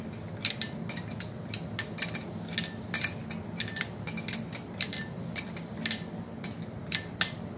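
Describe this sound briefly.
Metal hand tools clicking and clinking against the bolts and casing of a Cannondale 440 engine as it is taken apart.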